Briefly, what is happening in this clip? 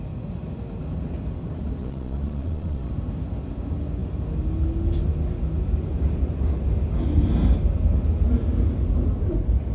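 Hankyu 7000-series electric train heard from inside the car as it pulls away and gathers speed.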